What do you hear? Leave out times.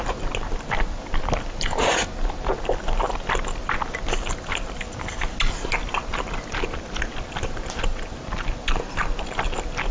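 A person eating hot spicy noodle soup, close-miked: wet chewing and small mouth clicks throughout, broken by several short, louder slurps of noodles.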